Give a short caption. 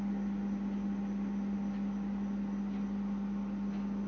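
A steady low hum.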